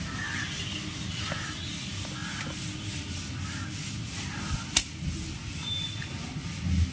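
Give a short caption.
Brinjal leaves and stems rustling and rubbing as fruits are picked by hand into a wicker basket.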